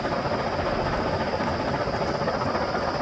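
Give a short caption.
Steady outdoor background noise: an even low rumble with a faint, steady high-pitched hiss above it. There are no distinct events.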